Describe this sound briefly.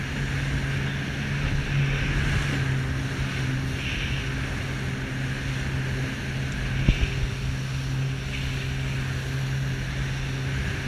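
Jet ski engine running steadily at cruising speed.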